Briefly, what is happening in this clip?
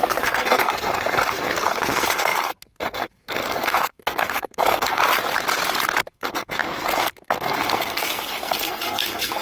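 Homemade dual-shaft plastic shredder, belt-driven by a 1 hp three-phase motor, chewing up a clear plastic container with a dense crackling and crunching.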